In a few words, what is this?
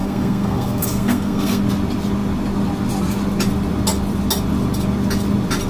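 utensils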